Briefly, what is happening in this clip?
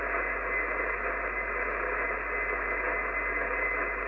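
Icom IC-751 HF transceiver hissing with steady static on an open channel between transmissions, the noise limited to a narrow voice band, with a thin steady whistle in it.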